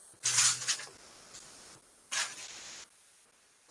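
Sheets of paper being handled and turned, rustling twice: a loud rustle about half a second in and a shorter one just past two seconds.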